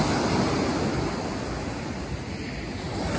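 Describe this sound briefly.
Small sea waves breaking and washing up over a pebble beach.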